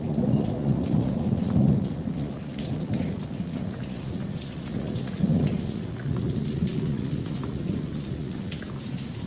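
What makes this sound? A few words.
thunder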